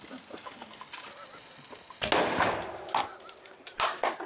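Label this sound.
bottle burst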